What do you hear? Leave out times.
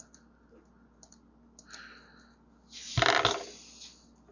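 Light clicks and scratches of a small metal tool picking and scraping at glue residue on a phone's internal metal shield.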